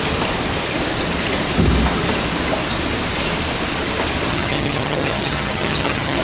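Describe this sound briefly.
Heavy rain falling steadily.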